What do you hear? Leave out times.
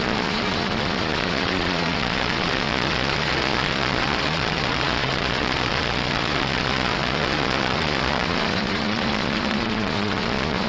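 Engine of a radio-controlled Laser 200 aerobatic model plane, heard from a camera on board over loud wind noise.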